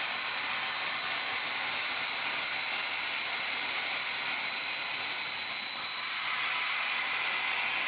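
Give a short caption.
Hypertherm 130 plasma torch on a CNC cutting machine cutting through 25 mm mild steel plate: the plasma arc makes a loud, steady hiss, with a thin high whistle held through it.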